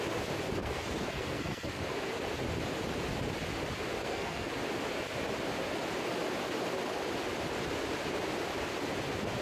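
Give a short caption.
Ocean surf breaking on a sandy beach, a steady wash of waves.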